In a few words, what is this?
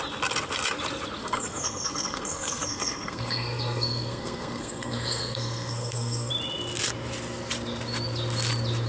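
songbird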